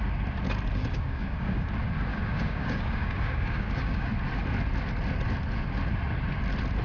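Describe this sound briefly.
Steady rush of wind over a bike-mounted action camera's microphone, mixed with road-bike tyres rolling on coarse asphalt, as the bike speeds up to about 49 km/h.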